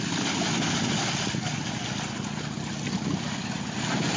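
Water sloshing in a shallow inflatable pool as people roll and stumble inside water-walking balls, over a steady rushing noise.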